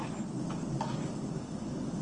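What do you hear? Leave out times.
Camping gas stove burner running steadily under a stainless steel pot while a metal spoon stirs coffee in it, clinking lightly against the pot a few times.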